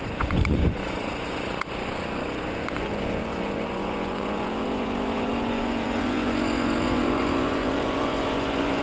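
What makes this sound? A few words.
moped engine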